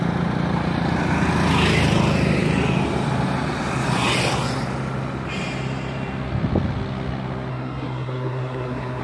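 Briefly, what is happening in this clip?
Hindustan 50 tractor's diesel engine running steadily while pulling a heavily loaded sugarcane trolley, growing slowly louder as it comes closer.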